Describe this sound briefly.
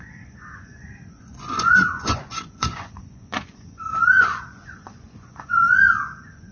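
Birds calling.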